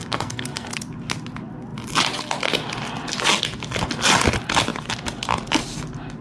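Foil wrapper of a Pokémon card booster pack crinkling and tearing as it is opened by hand, a run of sharp crackles that grows louder and denser about halfway through.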